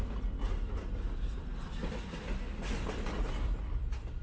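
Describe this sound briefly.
Freight cars rolling past close by over a rail bridge: a heavy steel-wheel rumble with a constant rapid clatter of wheels over the rail, and now and then a wheel squeals.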